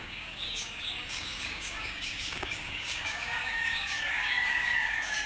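Birds chirping, with a long rooster crow that rises and falls through the second half, and a single sharp click about halfway.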